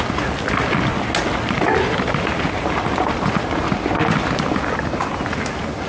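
Mountain bike rolling along a dirt trail: a low, even rolling noise with scattered irregular clicks and knocks as the bike goes over bumps, the sharpest about three and a half seconds in.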